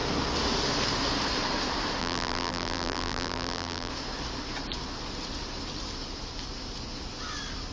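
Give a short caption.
Steady street noise from passing traffic that slowly fades.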